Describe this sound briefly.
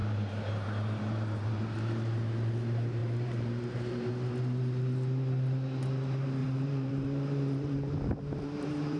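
GE90 turbofan of a Boeing 777 freighter spooling up during engine start.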